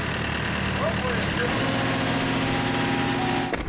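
Small excavator's engine running steadily as it works the arm and bucket, with the engine note stepping up about halfway through as the hydraulics take load. The sound cuts off suddenly just before the end.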